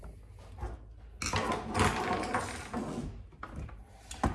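Hard plastic scraping and rubbing for about two seconds as an RC truck's moulded inner fender is worked into place on the chassis, then a quick run of sharp knocks near the end.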